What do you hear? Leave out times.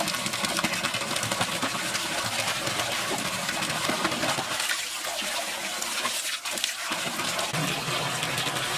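Water splashing in a small pool as swimmers move about in it, while a thin stream of water pours steadily into the pool from above.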